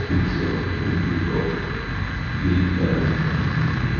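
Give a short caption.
Muffled, indistinct speech in a meeting room, with a faint steady high-pitched tone underneath.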